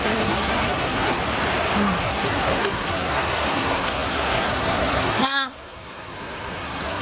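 Heavy rain falling, a loud steady hiss. It drops off abruptly about five and a half seconds in and comes back quieter, building again toward the end.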